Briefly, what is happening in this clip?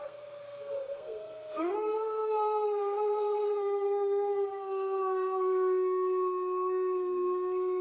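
Recorded wolf howls played back on a computer: several overlapping rising, wavering howls.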